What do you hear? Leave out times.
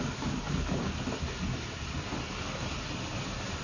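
Crushed ice from an ice-crushing machine pouring through a chute into a fishing boat's ice hold: a steady rushing hiss.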